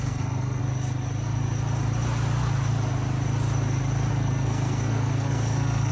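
ATV engine running steadily as the four-wheeler rolls along at low speed, heard from the rider's seat.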